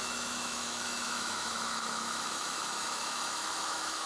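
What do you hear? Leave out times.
Electric jigsaw cutting through a cedar board.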